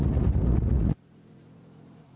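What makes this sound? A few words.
motorcycle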